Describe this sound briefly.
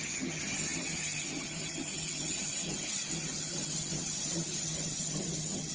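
Pt47-class steam locomotive standing with steam hissing steadily and loudly from around its front end and cylinders.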